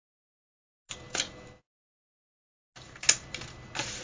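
Small paper scraps being handled and laid on a notebook page: brief papery rustles and taps in two short spells, the second busier and holding one sharp click a little past three seconds in.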